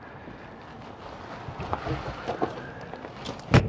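A fifth-wheel trailer's storage compartment door slammed shut: one solid thud as its slam-shut latch catches, near the end. Before it come a few faint knocks and handling sounds.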